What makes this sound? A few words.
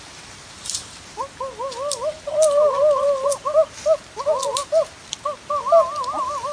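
bird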